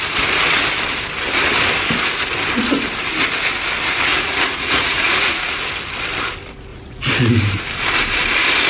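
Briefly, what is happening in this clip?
Red tissue paper crinkling and rustling continuously as a gift is pulled out of it.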